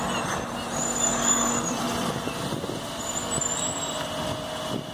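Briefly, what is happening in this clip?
A Tyne and Wear Metro train standing at a platform, its equipment humming steadily, with faint high whines coming and going.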